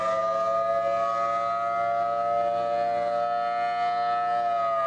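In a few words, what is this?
warning siren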